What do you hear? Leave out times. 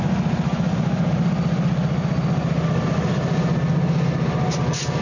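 EMD SD38 diesel locomotive with a 16-cylinder 645 engine, running steadily and working under load as it pulls loaded lumber cars.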